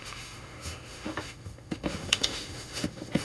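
Hands handling paper: planner pages and a sticker sheet rustling faintly, with a few light clicks and taps, most of them in the second half, as stickers are pressed down and the pages smoothed flat.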